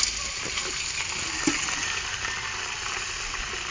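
Chopped meat dumped into a pot of hot oil, hitting with a sudden splash and then sizzling as it fries, a steady hiss that eases slightly.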